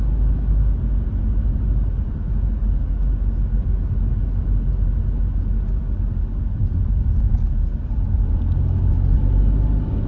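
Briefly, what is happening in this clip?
Car driving on a road, heard from inside: a steady low rumble of engine and tyres.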